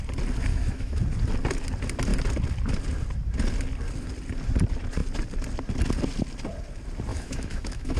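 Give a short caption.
Norco Range 29 mountain bike riding down a dirt and leaf-litter singletrack: a steady low rumble of tyres and wind on the camera microphone, broken by frequent short rattles and knocks of the chain and frame over bumps and roots.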